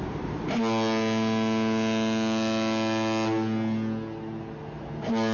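Ship's horn sounding long blasts, the man-overboard signal of three long blasts. One long steady blast is followed by a dip in loudness of about a second and a half, then a second blast starts near the end.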